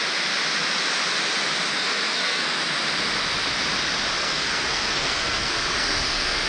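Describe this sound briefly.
Steady, even rush of a tall waterfall plunging down a rock face into a rocky gorge.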